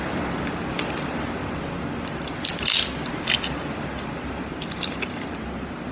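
Small sharp plastic clicks and crackles as the cap of a green plastic skin-care bottle is twisted and handled, a single click about half a second in and a louder quick cluster of clicks about two and a half seconds in.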